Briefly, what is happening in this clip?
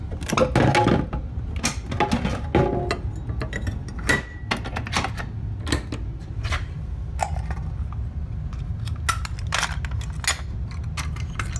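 Manual fire alarm pull stations being pulled one after another.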